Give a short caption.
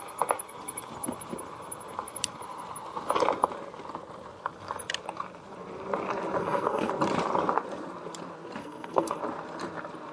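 Magicycle step-through cruiser e-bike, heavily loaded, riding uphill on a rough dirt and gravel trail. The tyres crunch over stones while the bike and its load rattle, giving many sharp clicks and knocks over a steady hum.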